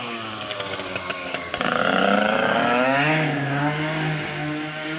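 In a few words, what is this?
motorcycle engine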